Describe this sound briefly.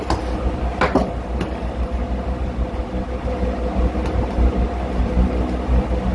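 Light clicks and taps of hand tool work around a plastic toilet flange.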